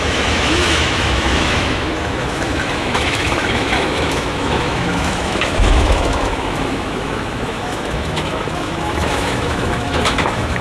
berlin, friedelstraße: vor w. - the city, the country & me: in front of café w.
nice summer evening, i seemed to be the last guest of the wine café enjoying a last glass of wine while the waitress was busy inside
the city, the country & me: august 28, 2012